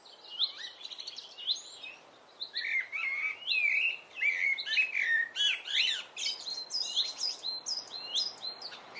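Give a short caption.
Common blackbird singing: repeated phrases of lower warbled notes breaking into high, quick twittering, with short pauses between phrases, over a faint steady background hum.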